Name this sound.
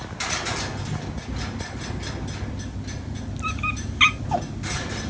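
kitten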